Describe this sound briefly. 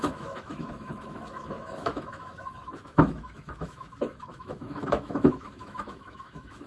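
Irregular knocks, clicks and clatter of household items being handled at a bathroom sink, including a plastic basin.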